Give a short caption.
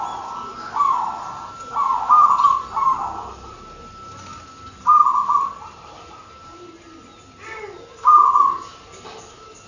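Zebra dove (perkutut) cooing.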